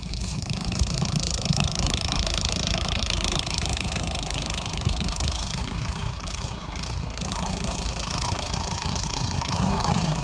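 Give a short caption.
A small engine running steadily as a low, even drone.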